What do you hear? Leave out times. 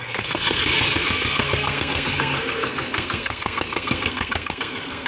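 Eicher 242 tractor's diesel engine chugging with an even beat, speeding up and slowing as it works a front loader.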